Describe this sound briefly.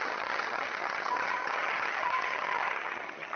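Audience applauding.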